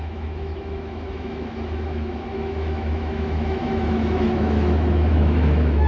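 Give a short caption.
Indian Railways express train running through a station at speed.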